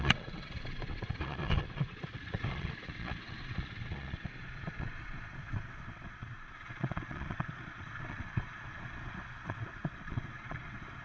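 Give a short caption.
ATV (quad bike) engine running while riding over a rough unpaved road, with low rumble and rattles and knocks from the bumps.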